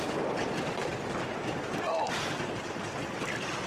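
Steady wind and water noise out on a boat, with a short sharp knock about a second in.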